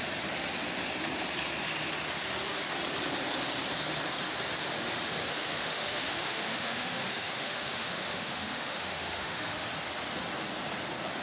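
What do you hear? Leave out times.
Marx O27 tinplate toy electric train running on its metal track, a steady, even running noise with no breaks.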